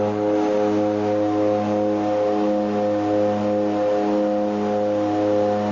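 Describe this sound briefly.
Seaplane's propeller engines droning steadily in flight, heard from inside the cabin.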